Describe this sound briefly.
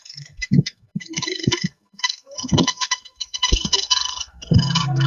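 Irregular short runs of clicking, as from someone working a computer while operating the software.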